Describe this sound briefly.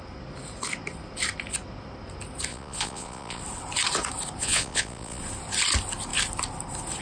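Fluffy slime squeezed and kneaded by hand, giving a rapid run of small crackling clicks and squishes.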